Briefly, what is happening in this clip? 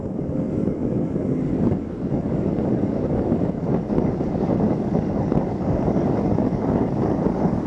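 Formula One powerboat running flat out, its racing outboard engine almost buried under heavy wind buffeting on the microphone and the rush of water spray; a steady, loud noise with no let-up.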